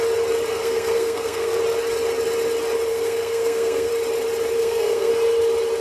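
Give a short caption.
MAFCO Metalmaster horizontal metal-cutting bandsaw running on its newly fitted replacement electric motor, with the blade sawing through a steel rectangular tube. It is a steady machine sound with one strong unchanging note.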